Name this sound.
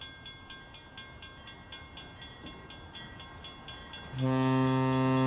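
model train horn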